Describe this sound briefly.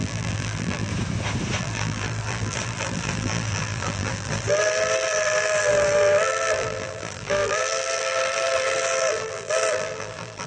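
Model 43 0-4-0 steam locomotive's whistle, blown in four blasts that sound several notes together.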